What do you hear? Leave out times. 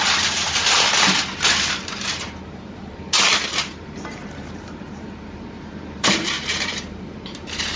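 Aluminium foil crinkling and rustling in uneven bursts as hands fold it up around a slab of pork belly.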